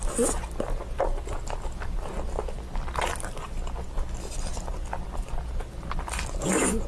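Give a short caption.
Slurping and wet chewing of naengmyeon noodles in spicy sauce: many small mouth clicks, with a few longer slurps.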